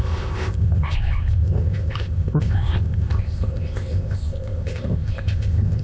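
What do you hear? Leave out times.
Newborn puppies nursing on their mother, giving faint, wavering squeaks and mewls.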